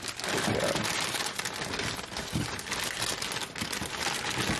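Thin clear plastic bag crinkling and rustling continuously as it is handled and shaken to tip breaded sticks out onto a plate.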